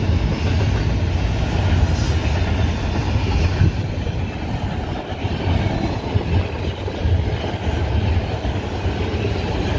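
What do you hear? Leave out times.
Double-stack intermodal well cars of a freight train rolling past.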